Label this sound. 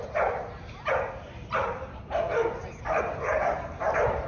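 dog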